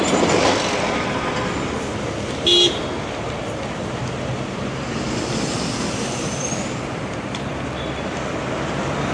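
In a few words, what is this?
street traffic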